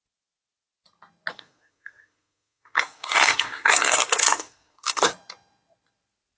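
Plastic bag of shredded cheese crinkling as it is handled and closed, in two rustling bursts, the first about three seconds in and lasting nearly two seconds, the second briefly about five seconds in, after a few faint clicks.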